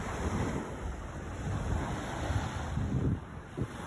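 Small lake waves lapping and breaking on a sandy shore, with wind buffeting the microphone in uneven low rumbles.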